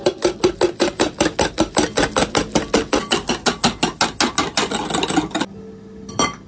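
Wire whisk beating an egg, sugar and yogurt batter in a glass bowl: quick, even clicks of the wires against the glass, about five strokes a second, stopping a little before the end. Two separate sharp knocks follow near the end.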